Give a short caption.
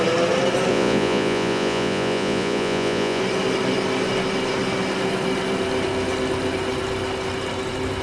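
Wool-spinning machine starting up.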